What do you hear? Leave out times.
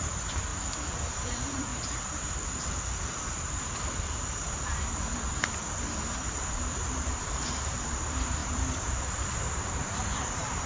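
Steady, high-pitched drone of forest insects.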